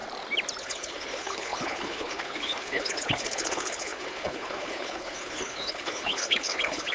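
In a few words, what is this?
stream and birds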